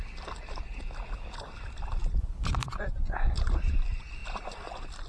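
A small hooked pike splashing at the water's surface as it is reeled in, with sharp splashes about two and a half seconds in, over a loud, steady low rumble.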